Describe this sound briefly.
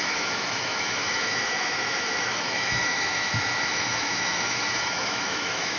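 Handheld embossing heat tool blowing steadily with a thin high whine, drying water-spritzed cardstock.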